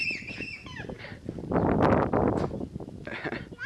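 A young child's high-pitched squeal, held for about a second at the start with a wavering pitch, followed by fainter noisy sounds and a couple of short high cries near the end.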